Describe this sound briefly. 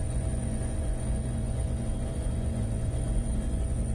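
Helicopter turbine engine and rotor running steadily, heard close up from aboard, with a constant high turbine whine over a low rotor drone.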